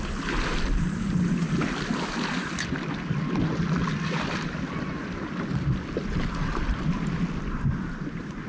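Wind buffeting the microphone over small waves washing against a rocky shore, with a few short clicks.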